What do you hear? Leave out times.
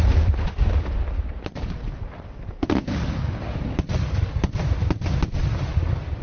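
Daytime aerial fireworks bursting overhead: an irregular, continuous string of sharp bangs, several close together at times, over a dense low rumble of overlapping reports and echoes.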